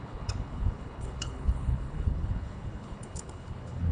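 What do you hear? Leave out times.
Scattered light metallic clinks and ticks as steel crate-frame parts and hand tools are handled around a motorcycle's front wheel, over a steady low rumble.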